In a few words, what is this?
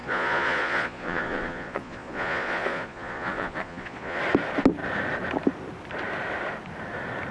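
breathing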